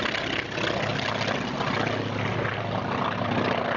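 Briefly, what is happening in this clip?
Piston-engine propeller warbirds flying past: a P-51 Mustang's engine on a low pass, its note falling as it goes by.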